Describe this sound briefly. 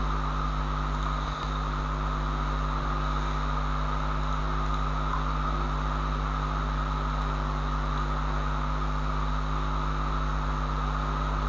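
Steady low electrical hum with a constant hiss, the background noise of the recording setup.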